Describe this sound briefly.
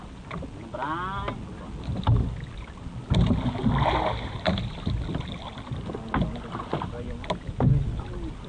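Irregular knocks and clunks on a small fishing boat at sea, over a low, uneven rumble of water and wind.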